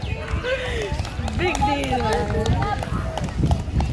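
Boys' voices calling and chatting, with a few sharp slaps of hands meeting as two youth football teams shake hands down a line.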